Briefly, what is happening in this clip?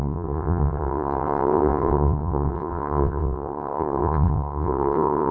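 Muffled underwater sound picked up by a submerged camera: water sloshing and gurgling with uneven surges.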